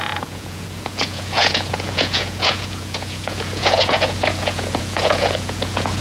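Footsteps going up a staircase: an irregular run of soft knocks and scuffs with some rustling, over a steady low hum.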